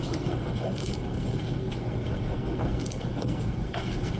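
Soft scratching and light taps of paper cardstock being handled while a liquid glue bottle's dauber tip is run along its edges, with two sharper clicks near the end.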